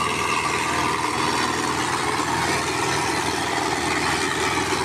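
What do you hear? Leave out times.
Two diesel farm tractors, a Swaraj 744 and a Sonalika, running at full throttle and straining against each other under heavy pulling load, the engines loud and steady.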